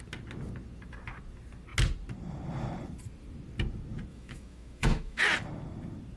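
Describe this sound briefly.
An iPad mini 6 being snapped into a folio case. A few light clicks come first.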